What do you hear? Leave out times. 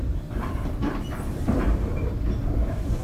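Vietnam Railways SE19 passenger train running along the track, heard from on board: a steady low rumble of wheels on rail with irregular clicks and knocks from the running gear and carriages.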